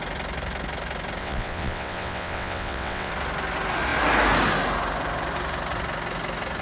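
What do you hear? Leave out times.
A vehicle engine idling steadily.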